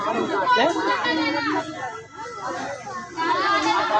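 A crowd of women and children chattering, several voices talking over one another, some of them high children's voices.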